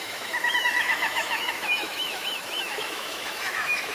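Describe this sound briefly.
Birds calling: short chirps, sweeping whistles and trills over a steady outdoor hiss.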